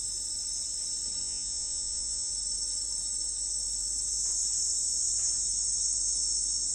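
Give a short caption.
A steady, dense chorus of insects: an unbroken high-pitched shrill that neither pulses nor changes.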